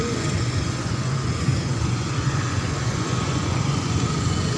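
Steady low rumble of road traffic and running engines, with no clear single event standing out.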